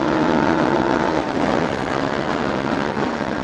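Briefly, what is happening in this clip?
Honda X-Blade's single-cylinder engine running at steady cruising speed, with wind rushing over the microphone.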